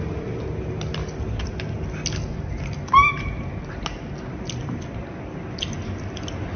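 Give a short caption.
Baby monkey eating soft steamed pumpkin off a metal fork: quiet chewing with scattered light clicks of the fork.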